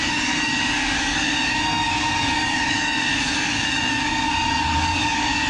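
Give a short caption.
Small FPV drone's electric motors and propellers whining steadily in flight, the pitch wavering slightly.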